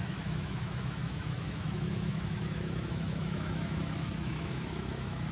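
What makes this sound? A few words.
engine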